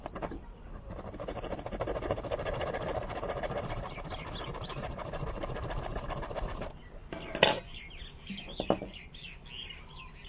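Small hacksaw blade rasping as it saws into the metal casing of a cylindrical lithium-ion cell from a laptop battery pack, for about six seconds. Then two sharp knocks about a second apart, the first the loudest sound here.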